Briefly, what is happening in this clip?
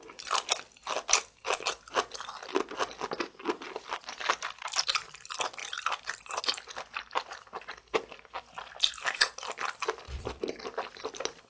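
Close-miked chewing of sea grapes: the small seaweed beads pop and crunch between the teeth in rapid, wet crackles.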